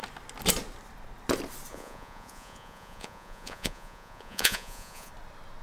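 A few sharp plastic clicks and knocks as a plug-in receptacle tester is handled and pulled out of a GFCI outlet, with the loudest about a second in, one and a half seconds in, and near the end.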